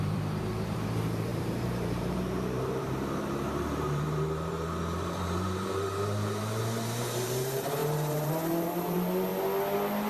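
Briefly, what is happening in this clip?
Mitsubishi Lancer Evolution X's turbocharged 2.0-litre four-cylinder running under load on a chassis dyno.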